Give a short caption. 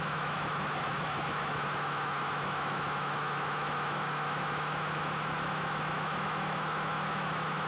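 Motorcycle engine running steadily at cruising speed, under a loud constant rush of wind and road noise.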